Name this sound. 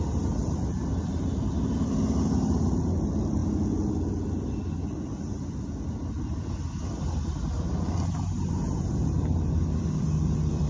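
motorcycles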